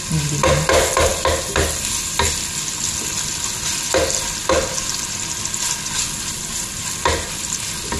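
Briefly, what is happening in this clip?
Beef cubes frying with a steady sizzle in a nonstick pot while a wooden spoon stirs them.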